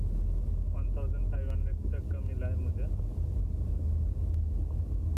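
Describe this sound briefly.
Steady low rumble of a car on the move, heard from inside the cabin, with a man's voice talking in stretches over it.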